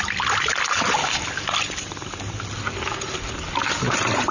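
Hands working through shallow muddy pond water, sloshing and splashing, with scattered short splashes and crackles. It is busier in the first second and again near the end, quieter in the middle.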